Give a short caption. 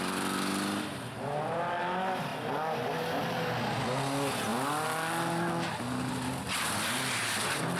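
Bilcross race cars driven hard through a bend, their engines revving up and dropping back again and again with gear changes as one car follows another.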